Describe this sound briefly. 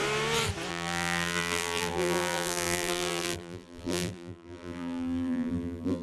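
Rally car engine at full throttle.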